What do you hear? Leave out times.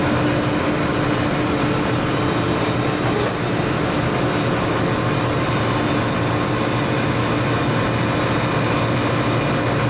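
Heller LFS 240 CNC plano milling machine running under power: a steady mechanical hum with several steady whining tones layered over it.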